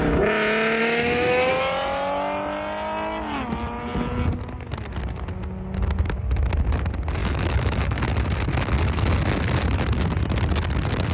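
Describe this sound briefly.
Lexus IS350's 3.5-litre V6 running loud through aftermarket PPE headers and a custom exhaust with no mufflers.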